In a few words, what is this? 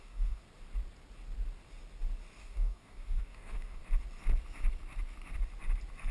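footsteps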